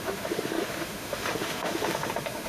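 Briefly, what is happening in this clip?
Small irregular clicks, taps and scrapes of a laptop in a plastic shell case being handled, opened and set down on a DJ controller.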